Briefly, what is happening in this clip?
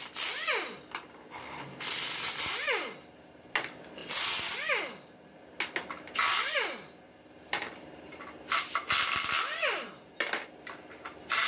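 Handheld power tool run in about ten short trigger bursts, its motor winding down in a falling whine after each release, as bolts are taken out during transmission disassembly.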